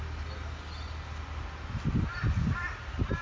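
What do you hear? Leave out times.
A train on the line.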